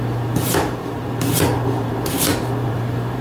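A kitchen knife slicing a raw potato thin on a cutting board: four crisp cuts just under a second apart, each ending in a knock of the blade on the board.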